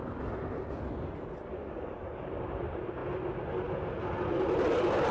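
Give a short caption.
F-22 Raptor's twin F119 turbofans.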